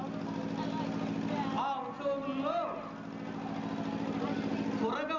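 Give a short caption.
A person's voice in short phrases, over a steady low hum that drops out briefly a couple of times.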